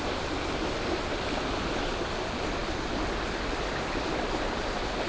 Guanshan Township, Taitung County - Walking along the stream
Walking along the stream, Cicadas sound, Traffic Sound, Small towns